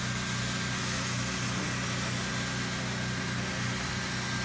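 BAK RoofOn R automatic hot-air roofing welder running as it drives itself around a pipe boot, welding the single-ply membrane: its hot-air blower gives a steady hiss over a low motor hum and a faint high whine.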